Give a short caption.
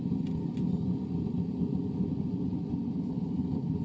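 Backyard metal-melting furnace running, its forced-air burner and blower making a loud, steady rushing noise.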